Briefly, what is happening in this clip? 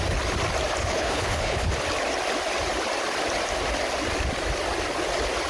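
Shallow river rushing steadily over a rocky bed, with riffles of white water.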